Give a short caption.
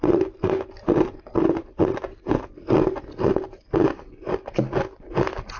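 Ice cubes being crunched and chewed close to the microphone.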